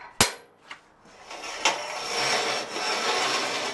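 A sharp metal clank about half a second in, then steel tubing sliding and scraping against the steel vise of a metal-cutting band saw as the rocker is pushed through to its next cut mark.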